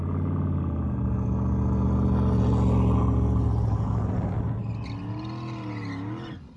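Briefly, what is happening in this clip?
Car engine at full throttle on a drag-strip pass, accelerating hard.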